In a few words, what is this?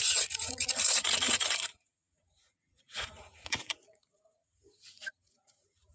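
footsteps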